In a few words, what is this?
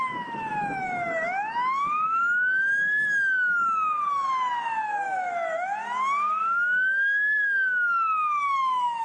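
siren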